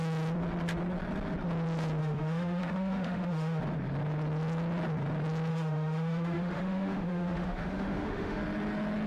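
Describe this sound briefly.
A banger racing car's engine, heard from inside its stripped-out cabin while racing round the track, very loud. Its revs keep rising and falling as the driver lifts and accelerates through the corners.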